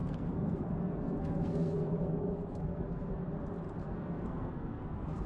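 Steady low hum of a motor vehicle running, a pitched drone that fades out about five seconds in, over outdoor background noise.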